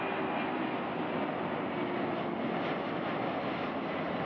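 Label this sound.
jet airliner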